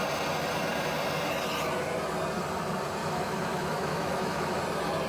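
Steady rushing noise test signal, typical of pink noise, played loud through two identical horn-loaded PA speakers standing side by side while their combined frequency response is measured for comb filtering.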